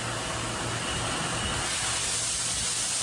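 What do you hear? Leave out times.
Star SB-16D CNC Swiss-type lathe running a cut with coolant spraying: a steady hiss of coolant over the machine's hum.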